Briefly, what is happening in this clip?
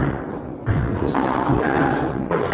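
Table tennis ball bouncing.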